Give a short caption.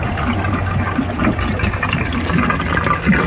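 Diesel fuel pouring from an upturned plastic jerry can through its spout into a drained engine crankcase's oil filler, for a diesel flush against sludge.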